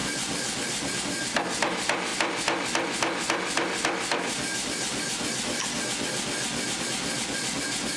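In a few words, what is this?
power hammer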